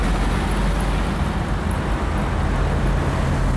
Calle Bertrand Russell, Madrid, España - North access
Voices and steps of people who come talking. There is heavy traffic on the road, as well as at the entry to university. Mainly are cars coming in, but on the road there are also trucks and vans; also intercity bus.one bus leaves the university and takes the road. Sound of steeps getting closer. Two girls are chatting. The cars continue coming in to the University regularly. There is fluid traffic on the road.
Recorded with a Zoom H4n
Madrid, Spain, 10 December 2018